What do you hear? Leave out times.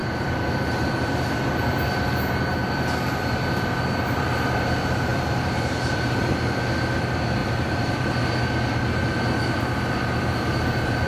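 Diesel locomotives idling: a steady low engine drone with a constant high whine over it.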